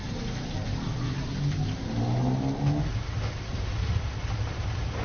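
A vehicle engine speeding up, rising in pitch between about one and a half and three seconds in, over a steady hiss.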